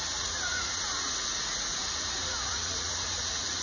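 Loud steady hiss of a water-mist cannon spraying, over a low hum, with a few faint short squealing glides above it.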